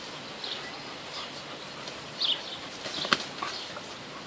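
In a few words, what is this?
chicken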